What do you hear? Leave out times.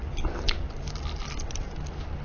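Close-up biting and chewing of a raw tiger prawn, its shell and flesh giving irregular sharp clicks and snaps.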